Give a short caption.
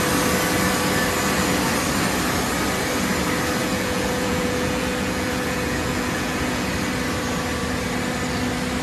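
Steady machine hum of a running horizontal hydraulic baling press, with a steady whine at two pitches.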